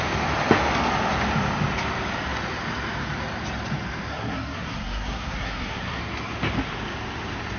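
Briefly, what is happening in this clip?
Steady low hum of an idling car engine.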